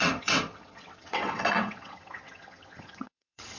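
A spatula knocking three times against a cast-iron Dutch oven and scraping through simmering carnitas. After a cut near the end, a steady sizzle of pork frying in its rendered fat.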